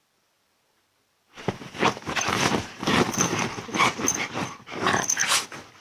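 A small dog making rough play noises, a run of short growly, huffing bursts. They start about one and a half seconds in and go on for about four and a half seconds.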